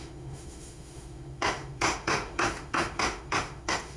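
Writing on a board: about eight sharp taps, starting about one and a half seconds in and coming roughly three a second, as numbers are written out.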